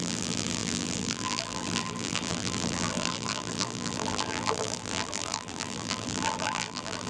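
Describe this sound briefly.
Mine waste water pouring in a steady stream from a pipe outlet in the shaft wall and splashing down below, a loud continuous rush with many small splashes; the water is running freely from the outlet.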